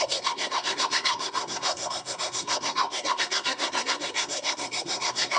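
Hand file rasping on a metal part clamped in a bench vise, in quick, even back-and-forth strokes, several a second. The edge is being filed down so the part no longer catches.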